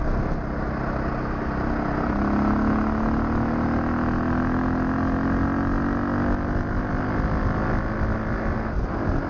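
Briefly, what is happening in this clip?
Dirt bike engine pulling at road speed.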